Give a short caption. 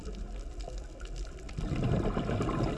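Scuba diver breathing through a regulator underwater.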